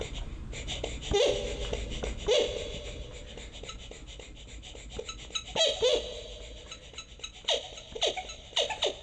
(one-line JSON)
{"title": "wasserorchester, quietsch pumpen 01", "description": "H2Orchester des Mobilen Musik Museums - Instrument Quietsch Pumpen - temporärer Standort - VW Autostadt\nweitere Informationen unter", "latitude": "52.43", "longitude": "10.80", "altitude": "62", "timezone": "GMT+1"}